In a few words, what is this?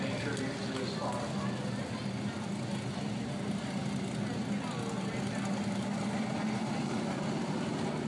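race car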